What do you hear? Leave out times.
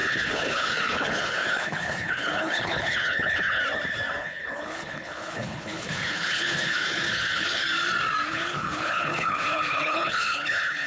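Tyres screeching in a long, continuous drift while the RB-swapped 1997 Nissan S14 Kouki's straight-six revs up and down over and over.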